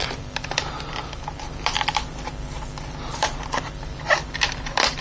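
Fingers picking at the tape and opening a small cardboard card package: a scattering of light, irregular clicks and taps.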